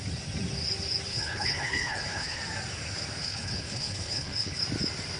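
A rooster crows once, faintly, about half a second in, over a steady high-pitched pulsing trill of insects and a low rumble.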